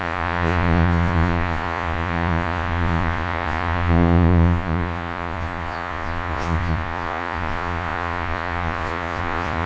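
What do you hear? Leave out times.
Wind buffeting the microphone in gusts over a steady outdoor hiss.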